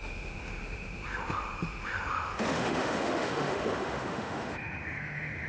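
Common cranes calling in a flock. About two and a half seconds in, a loud even rushing noise cuts in. It stops abruptly near the end, where other bird calls take over.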